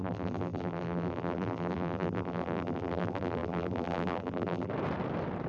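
Steady rush of wind on the microphone from riding in a moving vehicle, mixed with road and traffic noise.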